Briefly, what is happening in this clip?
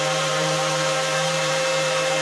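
DeWalt cordless random orbital sander running steadily against wood, a continuous motor whine as it sands the stain off the raised letters of a sign down to bare wood.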